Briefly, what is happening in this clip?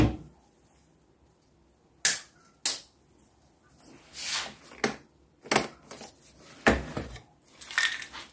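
Bosch food processor run in short pulses, its blade crushing and rattling dried eggshells and cuttlefish bone into a coarse powder.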